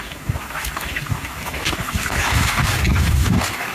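Water splashing and trickling at the surface of a biofloc fish tank crowded with pangasius, with many small spatters. A low rumble comes in about halfway through.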